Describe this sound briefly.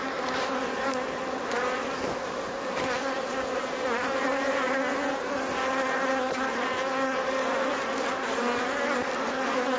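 Wild honeybee colony buzzing in a steady pitched hum as it is cut out of a hollow tree trunk, many bees in flight around the opened nest. Scattered short clicks and knocks sound over the hum.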